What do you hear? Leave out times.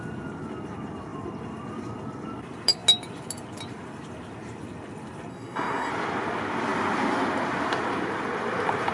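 A faint siren wailing and gliding up and down over steady background noise.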